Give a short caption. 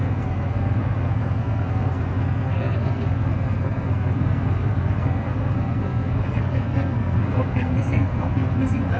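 Semi tractor's diesel engine idling steadily.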